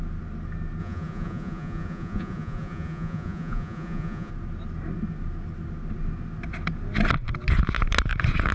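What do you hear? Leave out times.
A car engine idles steadily.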